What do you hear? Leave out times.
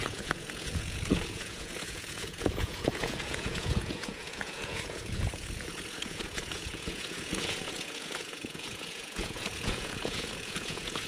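Mountain bike rolling down a dirt forest trail: knobby tyres over dirt and leaves, the frame and parts rattling and knocking over bumps, over a steady rumble of wind on the handlebar camera's microphone.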